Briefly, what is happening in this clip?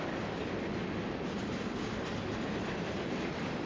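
Freight cars rolling past at trackside: the steady rumble and clatter of steel wheels on rail.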